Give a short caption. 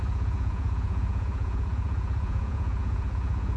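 Tractor engine idling steadily.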